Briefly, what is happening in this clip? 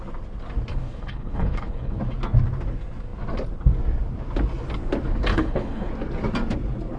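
A 1992 Daihatsu Hijet Climber mini-truck's 660cc carbureted three-cylinder engine running at low speed while crawling over a rocky trail, with the cab and body rattling and knocking many times as the truck lurches over the rocks.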